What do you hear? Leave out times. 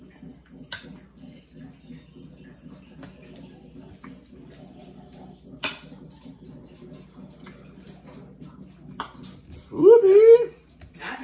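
A knife and fork clink faintly on a plate, with a few sharp clicks over a low murmur.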